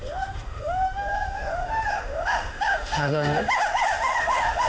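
A group of animals calling loudly: rapid, overlapping rising-and-falling whoops, several a second, swelling in the second half. A short deeper cry comes in about three seconds in.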